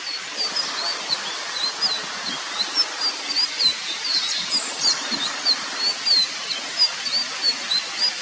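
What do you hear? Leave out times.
Indigo flycatcher singing.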